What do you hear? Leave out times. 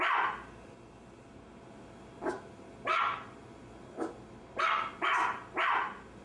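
A Maltese terrier barking in short barks, about ten in all, some single and some in quick runs of three.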